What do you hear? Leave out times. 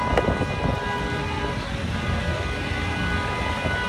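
Many car horns honking steadily together from a slow procession of cars and trucks, over engine and traffic rumble.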